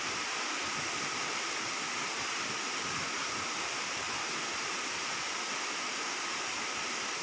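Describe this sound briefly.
Curtain waterfall and the rapids below it: a steady, unbroken rush of falling and running water.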